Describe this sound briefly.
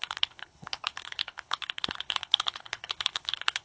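Klein Mont Cervin custom mechanical keyboard, fitted with factory-lubed Candy Vanilla switches and a neodymium-magnet and O-ring mount, being typed on steadily. The keystrokes run continuously, with a few brief pauses.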